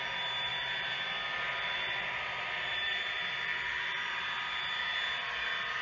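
HO scale model diesel locomotive running along the layout's track under DCC control: a steady mechanical whir with a thin high whine held throughout.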